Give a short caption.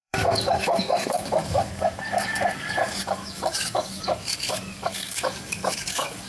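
Quick repeated scraping of curved hand blades against small roots as they are peeled, stroke after stroke, with chickens clucking.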